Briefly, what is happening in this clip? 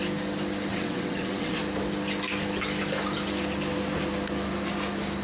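A steady low mechanical hum with a few tones, with scattered short clicks and scuffles of small dogs moving about on a tiled floor.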